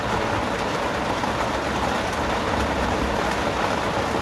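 Heavy rain drumming steadily on a camper van's roof and windscreen, heard from inside the van as an even rushing hiss.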